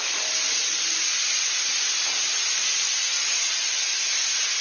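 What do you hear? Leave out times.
Handheld disinfectant sprayer misting with a steady, high hiss.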